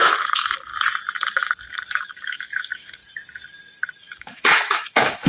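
Hot milky tea (chai) poured from a steel pan into a ceramic mug: a splashing stream that thins to a trickle and drips over about four seconds. Nearly four and a half seconds in come several loud, sudden knocks and rustles of handling.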